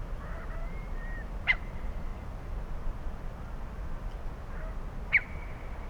Isle of Mull, UK - Curlew Grey Heron and fir trees at night
To the left of me were a line of pine trees that sang even with the slightest of breezes, and to the right was a hillside with a series of small waterfalls running down its slope. This recording includes Curlew, Grey Heron, Redshank, Greylag geese, Herring Gulls and the sound of seals rolling in the water of the still loch. Sony M10 and SAAS.